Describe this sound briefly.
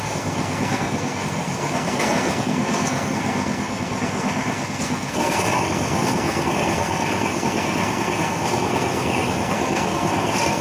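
An LHB passenger coach of the Cholan Express running at speed, heard from its open doorway: a steady rumble and rattle of the wheels on the rails, with rushing air.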